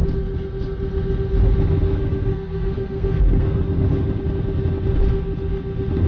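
Airliner's jet engines running at high power during the takeoff roll, heard inside the cabin: a steady whine over a deep, uneven rumble as the plane speeds along the runway.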